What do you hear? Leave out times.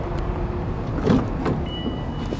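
Subaru Impreza WRX STi's driver's door being opened and got into, with a car's warning chime beeping in three short stretches.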